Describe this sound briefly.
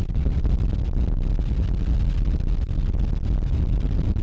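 Laver harvesting boat's engine and harvesting gear running steadily as the boat works along a seaweed net: a low, constant rumble.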